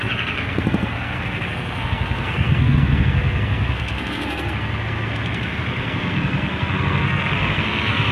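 Road traffic: a low engine hum from nearby vehicles that swells about two and a half seconds in and again near the end.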